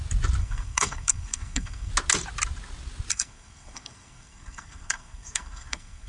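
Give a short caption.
T50 manual staple gun driving staples through chicken wire into a wooden door frame.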